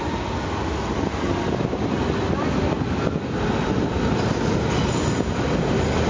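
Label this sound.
train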